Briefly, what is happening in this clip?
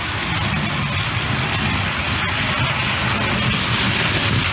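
Bachmann 2-8-2 Mikado model steam locomotive with a can motor running along the track: a steady motor hum with wheels rattling on the rails. It gets louder.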